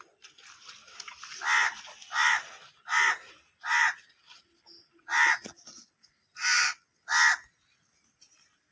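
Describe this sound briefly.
A crow cawing.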